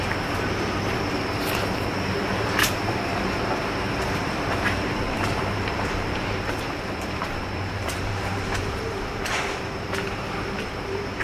Nishiikebukuro, Toshima City, Tokyo, Japan - Night
日本